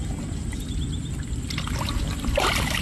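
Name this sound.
mud sloshing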